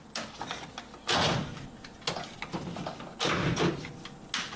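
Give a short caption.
Power drill boring through the car's steel frame rail with a twist bit.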